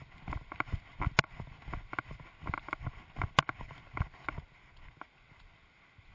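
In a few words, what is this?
footsteps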